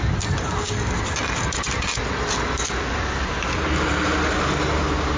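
Light clicks and taps from a steel mattock head being handled on its wooden handle, scattered through the first half, over a steady low rumble that swells in the second half.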